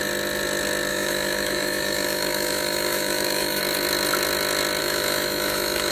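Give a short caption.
Milesto Elaine M3 (EM19-M3) dual boiler espresso machine's pump running with a steady hum, pushing water through the coffee puck at brew pressure during the extraction.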